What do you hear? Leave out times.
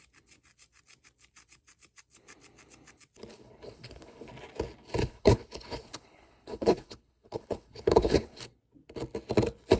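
A small plastic digging tool scraping and chipping at a hardened plaster dig-kit block in quick repeated strokes.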